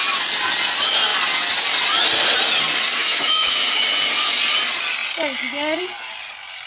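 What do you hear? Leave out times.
Handheld circular saw ripping a length of timber lengthwise.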